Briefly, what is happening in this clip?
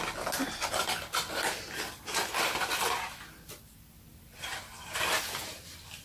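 Small cardboard box being opened and its contents worked out by hand.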